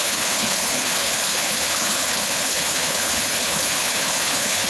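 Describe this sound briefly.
Small waterfall pouring into a pool: a steady, even rush of falling water.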